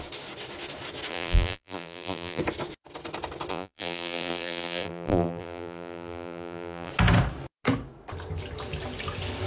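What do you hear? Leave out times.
Tap water running and splashing into a bathtub, in short stretches that cut off abruptly, with sponge scrubbing on the tub surface and a few sharp knocks.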